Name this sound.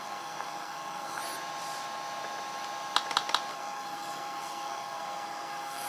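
laptop touchpad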